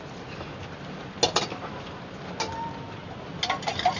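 Eggs frying at a street food cart: a steady hiss with sharp metal clinks of cooking utensils, a loud one about one and a half seconds in and a quick run of them near the end.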